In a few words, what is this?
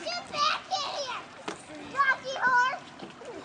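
child voice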